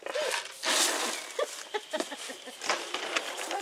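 A pig grunting in short bursts, with a louder rushing noise about a second in and scattered knocks and rustles as a feed bowl is reached for through the gate in a straw-bedded pen.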